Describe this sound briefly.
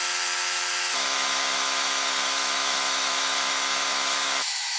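Small handheld rotary tool running a pink abrasive stone against the steel of a Beretta M1934 pistol's frame and slide during rust removal: a steady whine over a constant hiss.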